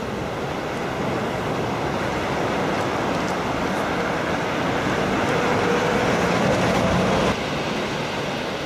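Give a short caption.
Outdoor seafront ambience, mostly wind buffeting the camera microphone.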